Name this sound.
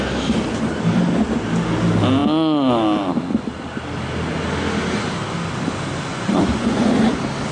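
human voice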